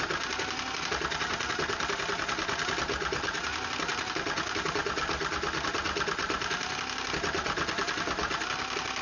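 Spin Master Cool Maker threadless toy sewing machine running, its needles punching rapidly through a thick fold of felt in a steady fast clatter over a faint motor whine. It stops abruptly at the very end.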